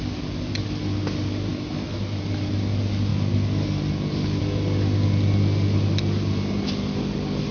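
Steady low mechanical hum of several held tones that grows louder toward the middle and eases off later, with a few faint sharp clicks.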